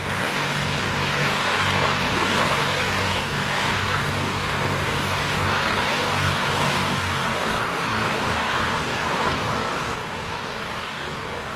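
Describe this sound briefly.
Several Piaggio P.149D trainers taxiing, their piston engines and propellers running at low power with a slow, regular throb.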